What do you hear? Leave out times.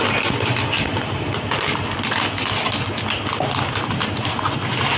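Sheet of paper rustling and crinkling in small irregular crackles as hands wrap it around a chicken roll.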